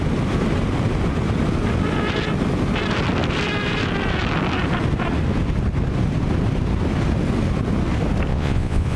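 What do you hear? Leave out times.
Airflow rushing over the microphone of a hang glider in flight, steady and loud. A loose piece of the sail vibrating near the camera adds a buzz that comes and goes in several short spells.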